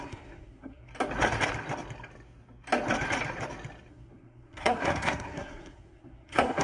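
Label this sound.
recoil starter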